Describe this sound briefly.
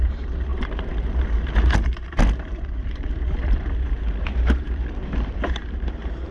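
Mountain bike rolling over a dirt trail: a steady rumble of tyres and wind buffeting on the microphone, broken by frequent sharp clicks and rattles from the bike jolting over bumps.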